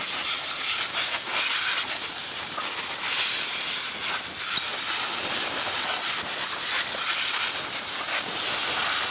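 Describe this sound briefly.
Compressed-air blow gun hissing as it blows gasoline and loosened grime off a soaked small-engine cylinder block.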